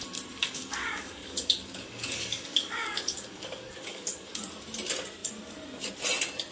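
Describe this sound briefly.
Whole spices (bay leaf, cardamom, cloves) frying in hot oil in a pot over a low flame: a soft sizzle with irregular small pops and crackles.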